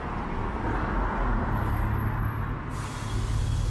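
Cars passing on a cobblestone street, among them a Chevrolet Camaro, with a steady low engine and tyre rumble. About three seconds in, a sudden loud hiss lasts about a second.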